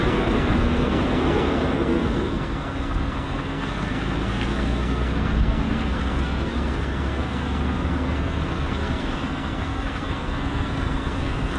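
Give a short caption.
Heavy machinery running steadily.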